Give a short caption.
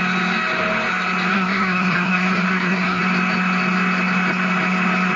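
Chainsaw running at high revs while carving into a log, its pitch sagging briefly several times.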